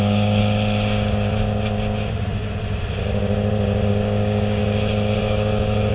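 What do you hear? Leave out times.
Motorcycle engine running steadily at low road speed, heard from a helmet-mounted camera.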